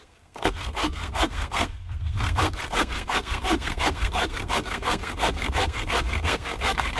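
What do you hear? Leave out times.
Hand saw cutting through wood.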